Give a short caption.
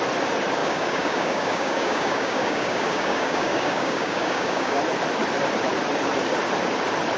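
Shallow stream running over rocks, a steady unbroken rush of water.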